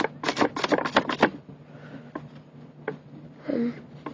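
A folded-paper origami Atom Smasher being handled and flexed: a quick run of crackling, crinkling paper for about a second and a half, then fainter rustling.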